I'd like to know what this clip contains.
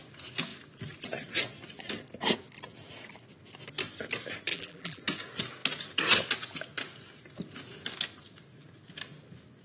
Sound effects > Animals
Dog Snorts & Feet on Hardwood Floor
The sound of a dog making snorting sounds and her feet tapping on a hardwood floor. Recorded with Sound Devices Mix Pre-3 and a Wildtronics Parabolic Microphone. on 11/19/23. Filtered with GoldWave Rest in peace, Maggie. 11/28/25.